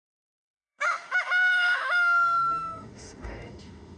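A rooster crowing once, cock-a-doodle-doo: a few short broken notes about a second in, then one long held note that falls slightly in pitch and stops about three seconds in.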